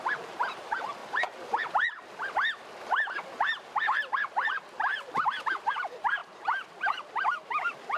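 An animal giving a rapid run of short, high calls, each rising and falling in pitch, several a second, over the steady rush of a shallow stream.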